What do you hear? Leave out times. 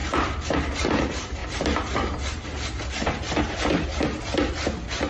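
Head of raw cauliflower being scraped down a metal box grater, shredding it.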